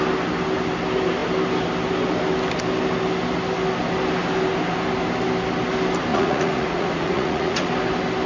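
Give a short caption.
Steady machine hum made of several held low tones, with scattered faint clicks.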